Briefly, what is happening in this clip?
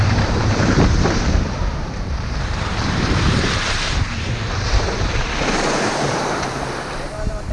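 Wind noise buffeting the camera microphone while skiing fast, with the rhythmic scrape of ski edges biting into groomed snow on short linked turns.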